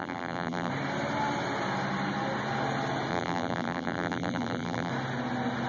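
Kid Tractor eight-wheel-drive amphibious vehicle driving off, its 30 hp Wisconsin engine running steadily under load. Near the end the engine note dips briefly.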